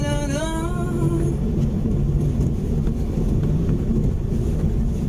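Mitsubishi Mirage car heard from inside the cabin while driving, with a steady low rumble of engine and road noise. A held, slightly wavering tone runs over it and stops about a second in.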